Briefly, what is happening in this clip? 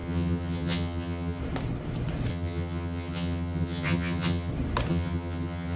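Paper instruction cards and a folded instruction sheet handled and unfolded by hand: light rustling with scattered crisp ticks.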